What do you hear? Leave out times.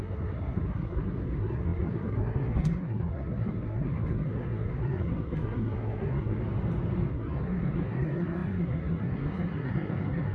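Steady road and engine noise inside a car's cabin while driving at highway speed, mostly low in pitch and unchanging.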